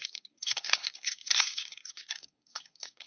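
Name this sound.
card pack wrapper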